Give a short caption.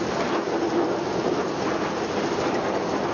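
Sawmill lumber stacking line running: chain transfer conveyors carrying boards into a dual-fork stacker, with a steady mechanical noise and a constant irregular clatter of boards knocking on the chains and steel deck.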